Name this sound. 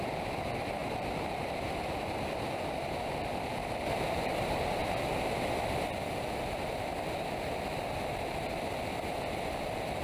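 wind noise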